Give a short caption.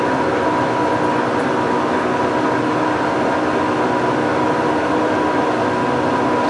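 Monarch 10EE metal lathe running with a steady whine while a knurling tool presses into the rim of a spinning cast aluminium knob.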